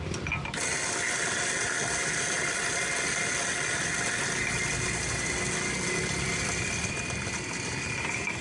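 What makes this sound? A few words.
coffee grinder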